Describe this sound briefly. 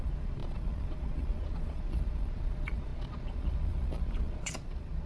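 A steady low hum runs throughout, under faint scattered clicks as fingers pick at and pull apart soft rice noodles over papaya salad.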